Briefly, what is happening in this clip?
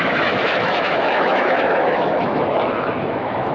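Jet noise from the Red Arrows' BAE Hawk T1 jets and their Adour turbofan engines as they fly their display: a continuous loud rushing.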